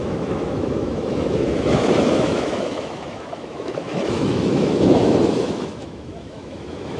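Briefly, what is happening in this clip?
Sea waves breaking and washing in over a shore of rounded stones and boulders.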